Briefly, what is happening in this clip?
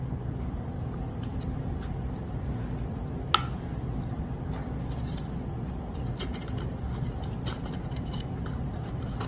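Small lidded boxes being handled on a wooden table: light rubbing and scraping, with a few sharp taps.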